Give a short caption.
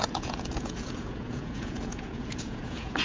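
Masking tape being peeled off a sneaker's upper and midsole.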